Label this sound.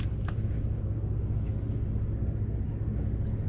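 cat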